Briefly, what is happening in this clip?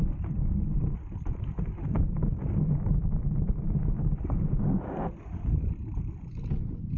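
Heavy wind rumble on the microphone of a mountain biker riding a trail, with rattles and knocks from the bike over rough ground.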